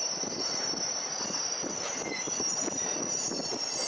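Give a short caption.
AGC bimode railcar (B 82500 'BiBi') moving slowly along curved station track, its wheels squealing against the rails.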